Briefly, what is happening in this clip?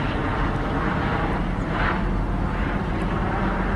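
Diesel-electric locomotives of a freight train running in the distance, a steady low drone.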